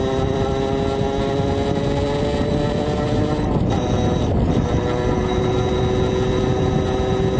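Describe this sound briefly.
Aprilia Pegaso 125's two-stroke single-cylinder Rotax 123 engine pulling the bike along. Its pitch climbs steadily within each gear and drops back at each of several gear changes. Heavy wind rush on the microphone runs underneath.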